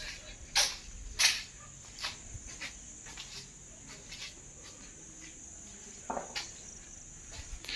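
Crickets trilling steadily at a high pitch, with scattered sharp clicks and knocks; the loudest knocks come about a half and one seconds in.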